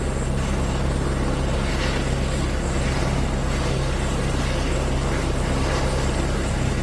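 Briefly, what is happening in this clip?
Helicopter running steadily on the landing pad, heard close: a fast rotor chop under a constant engine hum, with no change in level.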